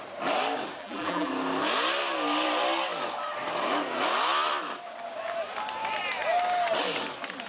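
Winged 360 sprint car V8 engine being revved, its pitch rising and falling again and again as the throttle is blipped, with a higher, steadier whine near the end.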